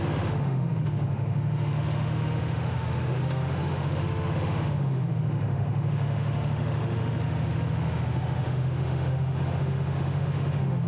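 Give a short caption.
Semi-truck's diesel engine heard from inside the cab while pulling a light 12,000-pound trailer load. The engine pitch rises and falls several times as engine speed changes.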